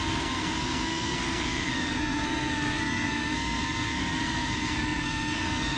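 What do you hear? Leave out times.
FPV drone's electric motors and propellers whining steadily, several pitches at once that waver slightly, over a rushing noise, recorded on the drone's own camera.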